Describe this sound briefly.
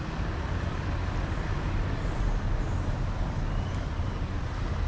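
City street ambience dominated by road traffic.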